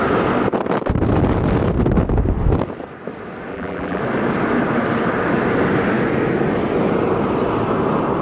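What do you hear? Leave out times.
Car driving at road speed, heard from inside the cabin: a steady rush of tyre and wind noise.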